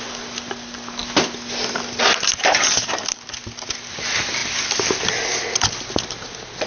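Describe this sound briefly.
Small puppy claws clicking and pattering on a tile floor in irregular clusters, with brief rustles mixed in and a faint steady hum underneath.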